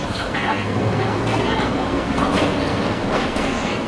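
City bus driving along, heard from inside at the front: engine and road noise with a low steady drone that swells from about one to three seconds in.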